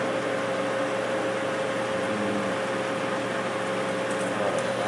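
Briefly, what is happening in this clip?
Enco metal lathe running at about 500 RPM while turning a steel bar: a steady mechanical whine with a hum underneath.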